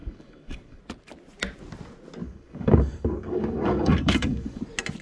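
Knocks, clicks and scraping as a landed brook trout and a fish measuring board are handled in a plastic kayak, with a dense cluster of knocks and scrapes about two and a half to four and a half seconds in.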